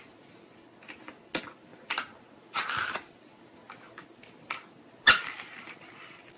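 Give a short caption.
Small plastic lids clattering and skidding across a wooden floor as a kitten bats them about: irregular sharp clicks and short scraping slides with quiet gaps between.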